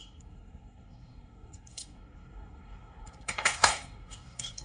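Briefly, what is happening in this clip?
Metal measuring spoons clinking and rattling in short bursts.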